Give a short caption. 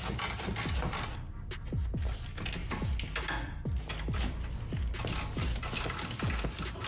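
Hand ratchet wrench clicking in quick runs of sharp clicks as bolts on the engine cover are loosened.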